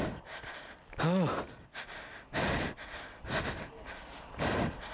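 A person breathing hard and gasping, with loud breaths about once a second and one voiced gasp about a second in.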